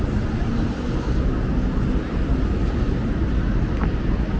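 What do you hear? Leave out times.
Outdoor city street ambience with a steady low rumble of road traffic.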